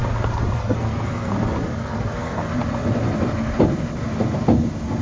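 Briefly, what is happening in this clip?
East Broad Top narrow-gauge steam train running behind locomotive No. 15: a steady rumble of the cars on the track with occasional sharp clanks.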